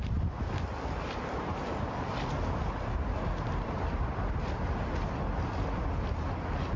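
Wind buffeting the phone's microphone: a loud, steady rumbling rush that breaks off briefly near the end.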